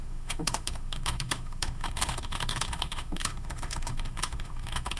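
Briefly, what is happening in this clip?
Typing on a computer keyboard.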